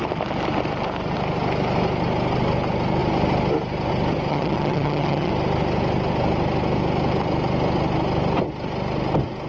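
An engine running steadily with a dense, even rumble that dips and briefly swells again near the end.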